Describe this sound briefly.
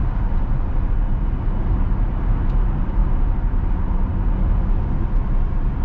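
Steady low rumble of road and tyre noise from a 2022 Tesla Model S Plaid on the move, with no engine note.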